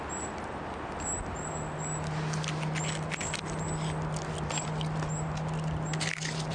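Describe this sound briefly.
Steady outdoor background noise with a low hum and scattered light clicks from handling.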